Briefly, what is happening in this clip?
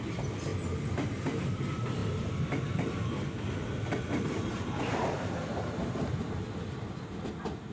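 NS Sprinter Lighttrain electric multiple unit running along the station platform. It grows louder with a steady whine.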